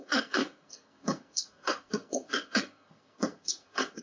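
Human beatboxing: a mouth-made drum pattern of kick drums, rimshots and outward K snares ("B tK BkKK"), including a quick double-rimshot combo. The strokes come about four a second, with a short gap about three seconds in.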